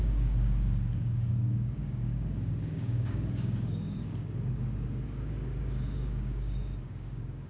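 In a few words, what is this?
rumble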